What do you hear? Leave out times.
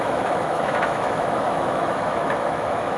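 Steady rain falling, an even hiss.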